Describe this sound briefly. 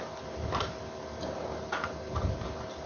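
Chef's knife cutting broccoli florets on a plastic cutting board: scattered faint taps and clicks of the blade against the board.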